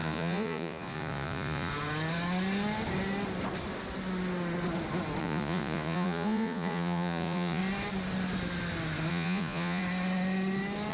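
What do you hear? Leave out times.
KZ 125 shifter kart's single-cylinder two-stroke engine running hard on track, heard from onboard.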